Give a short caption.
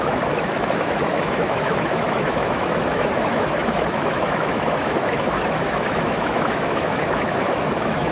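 A shallow forest stream flowing over rocks: a steady, unbroken rush of running water.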